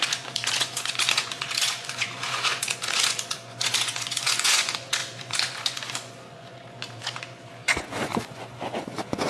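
Foil packet of candy-coated chocolate chips crinkling and crackling as it is handled and torn open, for about six seconds. Then quieter, with a few knocks near the end.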